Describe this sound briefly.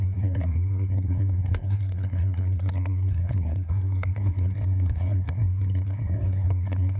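Loud, steady low rumble of wind and road vibration picked up by a seat-post-mounted action camera on a bicycle riding over wet pavement, with scattered small knocks.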